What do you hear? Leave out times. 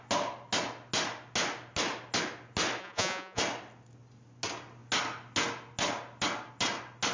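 Hammer blows on a circular 18-gauge brass sheet resting on a wooden stump, sinking a small dome into the centre of the disc.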